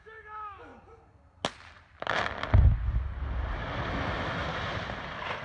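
Rock-blasting charges going off: a sharp crack, then a heavy boom about half a second later that carries on as a long rumble of breaking rock.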